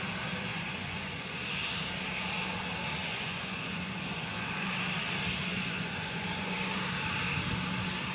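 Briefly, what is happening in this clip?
Twin jet engines of an easyJet Airbus A319 running near idle with a steady hum and whine.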